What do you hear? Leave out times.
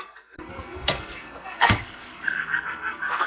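A man laughing hard in long, loud bouts.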